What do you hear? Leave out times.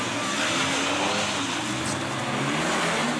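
Several demolition derby minivan engines running at once, revving up and down and overlapping as the vans drive and spin their wheels in mud.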